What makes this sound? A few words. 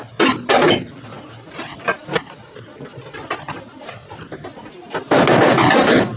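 sledgehammer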